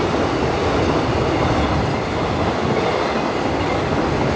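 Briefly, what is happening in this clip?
JR Freight EF210 electric locomotive and its long train of container wagons passing close: a steady, loud rumble and rattle of wheels on rail, with some clicks over the rail joints.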